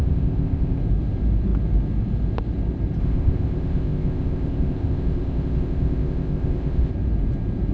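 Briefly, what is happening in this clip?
Steady low rumble of a moving vehicle.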